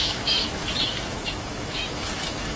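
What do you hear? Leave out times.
Zebra finches chirping: repeated bursts of short, quick chirps, with scattered sharp clicks.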